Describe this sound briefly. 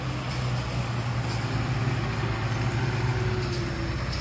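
Heavy machinery's diesel engine running, its pitch drifting up and down as it works.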